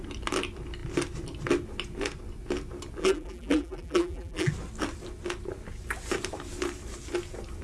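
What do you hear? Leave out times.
Close-miked biting and chewing of a chocolate-coated Magnum ice cream bar: a dense run of small crunchy clicks as the chocolate shell cracks.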